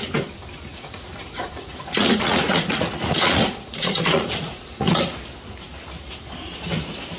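Cardboard appliance boxes and a metal hand truck knocking and clattering as the loaded hand truck is moved, in a burst of several knocks and scrapes from about two to five seconds in, loudest near the start of the burst.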